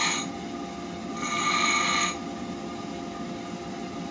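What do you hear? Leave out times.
Bench grinder running steadily while a steel blade blank for a woodturner's cutting tool is pressed against its wheel.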